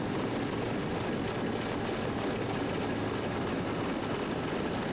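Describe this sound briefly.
Cabin noise of a Cessna T303 Crusader's twin piston engines and propellers with rushing airflow, a steady loud drone with a low hum as the aircraft rolls out along the runway after landing.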